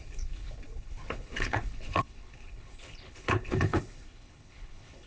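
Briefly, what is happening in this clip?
A wooden beam being handled on a wooden workbench.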